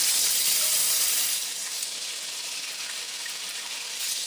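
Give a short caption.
Hot peanut oil sizzling steadily around a pancetta-wrapped pheasant browning in a pot.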